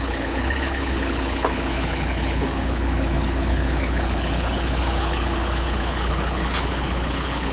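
Toyota Corolla's engine idling with a steady low hum. A single sharp click sounds about one and a half seconds in.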